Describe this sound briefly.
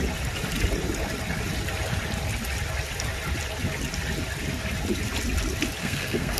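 Muddy rainwater runoff flowing fast over concrete, a steady churning, foaming water sound.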